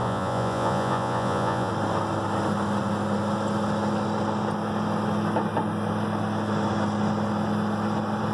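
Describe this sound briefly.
Caterpillar D6R crawler dozer's diesel engine running steadily as it pushes soil and brush.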